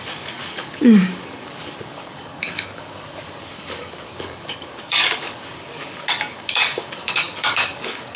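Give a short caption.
Metal spoon scraping and clicking against a plate while food is scooped up.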